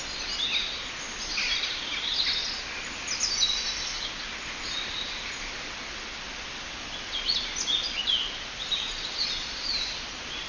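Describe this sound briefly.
Small birds chirping, short high calls scattered throughout over a faint steady hiss.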